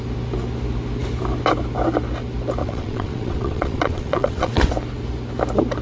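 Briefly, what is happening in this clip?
Scattered small clicks, taps and rattles of hands working on parts while a nut is fitted during a Haldex controller install, over a steady low hum.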